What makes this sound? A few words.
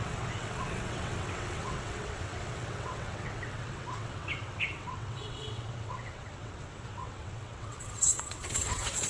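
kitten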